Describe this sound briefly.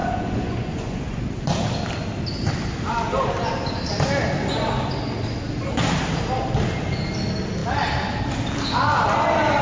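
Volleyball rally in a gym.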